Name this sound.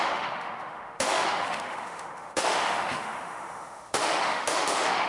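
pistol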